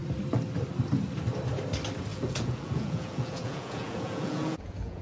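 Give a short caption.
Steady mechanical rumble and hum of aircraft and jet-bridge machinery, with a few soft knocks like footsteps.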